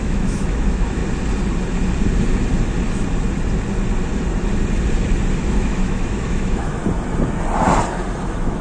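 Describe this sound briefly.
Car cabin noise while driving: a steady rumble of engine and tyres on asphalt.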